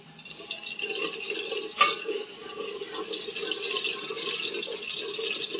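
Cooking oil being ladled and poured between steel pots, a steady trickle of liquid, with a sharp metal clink of the steel ladle about two seconds in.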